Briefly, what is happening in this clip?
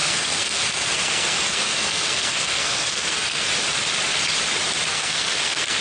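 Chicken pieces with chillies sizzling steadily in a pan over a wood fire.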